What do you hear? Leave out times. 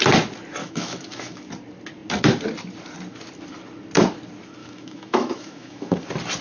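Utility blade slitting packing tape on a cardboard box, with cardboard flaps scraping and several sharp knocks.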